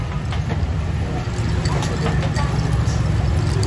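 Street-side eatery ambience: a steady low traffic rumble under murmured chatter, with short clinks of spoons against drinking glasses.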